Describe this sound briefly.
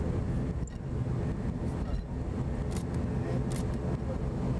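ATR 42-500 turboprop engines and propellers running, heard from inside the cabin: a loud, steady propeller drone with a low rumble as the aircraft turns onto the runway.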